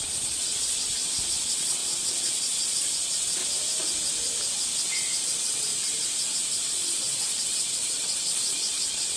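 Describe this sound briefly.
Chorus of summer cicadas: a steady, high-pitched drone with a fast, even pulse throughout.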